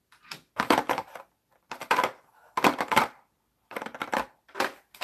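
Hot Wheels plastic blister package on its card being handled, crackling and crinkling in about seven short bursts.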